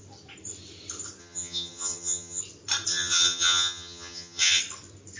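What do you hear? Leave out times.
Metal spoon scooping diced mango from a bowl and dropping it onto biscuit crumbs in a glass dish.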